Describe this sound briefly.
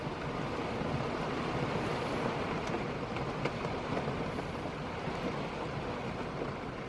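Heavy downpour of rain, a tropical-type cloudburst, falling steadily as a dense, even hiss, with a few faint drip ticks.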